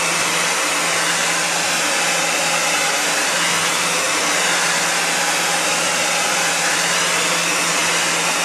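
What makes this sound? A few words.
heat gun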